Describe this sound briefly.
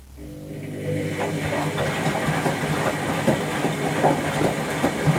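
Candy Grand'O Vita washing machine on a boil wash.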